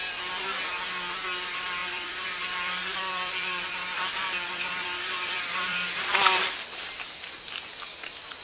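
A fly buzzing, its pitch wavering up and down as it moves about, for nearly seven seconds. Then comes a sudden loud sound, the loudest moment, and the buzzing stops, leaving a few faint clicks.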